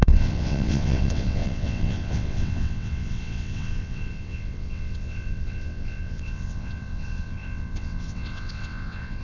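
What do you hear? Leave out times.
Freight train cars rolling past with a steady low rumble and a thin steady high whine over it.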